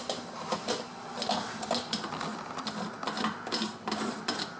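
Plastic cups and blade base of a personal bullet-style blender clicking and knocking against each other and the counter as they are handled and the blade base is fitted onto a cup. The small clicks come irregularly, a few each second.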